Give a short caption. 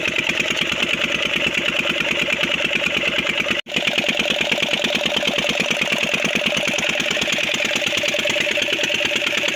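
Old 16 hp Petter diesel engine running steadily while it drives a tubewell pump by a flat belt.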